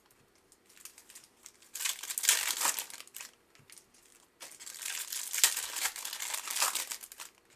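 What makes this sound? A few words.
card pack wrapper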